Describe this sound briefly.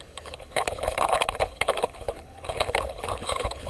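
Rustling and scraping of a person crawling over dry leaves, twigs and sandy dirt close to the microphone, in two long irregular stretches.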